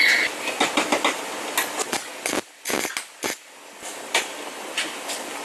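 Irregular clicks, light knocks and scraping from hand work, spaced unevenly with short gaps between them.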